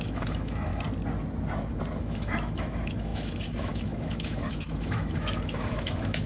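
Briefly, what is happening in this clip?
A dog playing tug-of-war over a stick held by a person: a few short, sharp sounds scattered through.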